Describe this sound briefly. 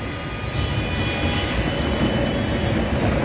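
Articulated tram rolling slowly past on curved track.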